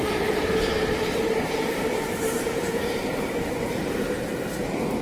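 Moscow Metro train leaving the station, its motors giving a steady whine over a rumble that slowly fades as it pulls away.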